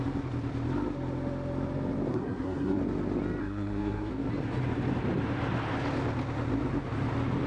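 Motorcycle engine running steadily at cruising speed, heard from the moving bike. A rush of noise swells around four and a half seconds in.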